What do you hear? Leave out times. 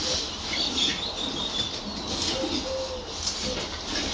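A group of young pigs grunting and snuffling as they root and nose at the ground.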